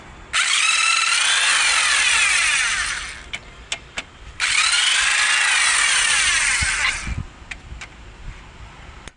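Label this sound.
power tool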